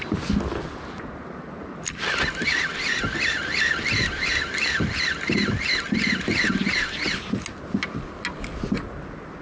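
A fishing reel being cranked in a steady retrieve for about five seconds, its gears whirring in a wavering rhythm of about three or four turns a second. It starts and stops with a sharp click. Low knocks on the kayak hull come and go, with a heavier thump near the end.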